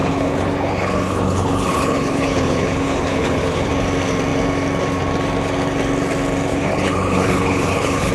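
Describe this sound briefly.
Hyundai petrol lawn mower's engine running steadily while mowing grass in mulching mode.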